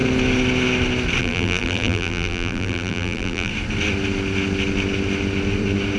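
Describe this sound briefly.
On-board sportbike engine running hard through the gears.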